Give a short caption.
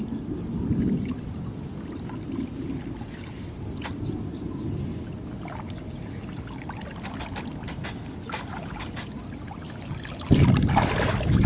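Water pouring and trickling off a nylon cast net as it is hauled in and gathered by hand from shallow floodwater, with small splashes.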